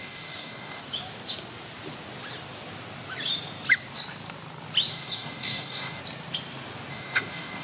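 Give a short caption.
Many short, high-pitched animal chirps, squeaks and whistles, irregular and scattered, some sweeping up and down in pitch, over a faint steady low hum.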